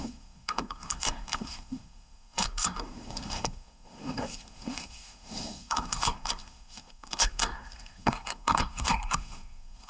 Sound effects > Vehicles
Locking/Unlocking Seatbelt
The click sounds of a seatbelt being locked and unlocked. Recorded with a 1st Generation DJI Mic and Processed with ocenAudio